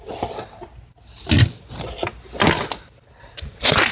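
Handling noise from a phone and a cardboard toy box being moved about: faint rustling with three sharp knocks about a second apart, the last near the end.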